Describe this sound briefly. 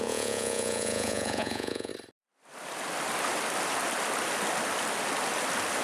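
Stihl chainsaw running under load as it rips along a log into planks.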